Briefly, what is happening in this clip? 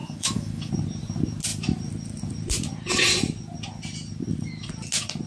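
Metal spatula scraping and stirring peanuts in a dry pan, the nuts rattling and clicking against the pan as they roast. It comes in bouts of busy stirring with quieter gaps of single clicks between.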